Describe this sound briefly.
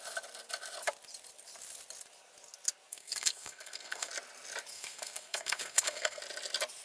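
Socket ratchet clicking in quick runs as 13 mm bolts are undone from a steel exhaust-to-chassis bracket, with small metal clinks of tool and bracket.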